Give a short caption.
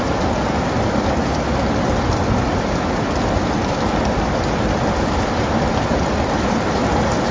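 Steady rain falling: an even hiss, with a few sharp drop clicks.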